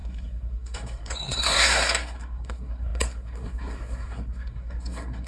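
Cordless drill running in a short burst about a second in, driving a screw through perforated metal strapping to fasten a water heater, with a high motor whine. A sharp click follows about a second later, over a steady low hum.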